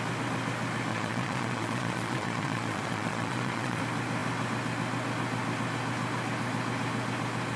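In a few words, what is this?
truck engine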